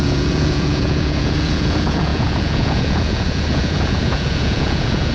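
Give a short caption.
BMW touring motorcycle's engine running at a steady cruise, with wind rushing over the microphone.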